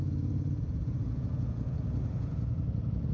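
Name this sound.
motorcycle engine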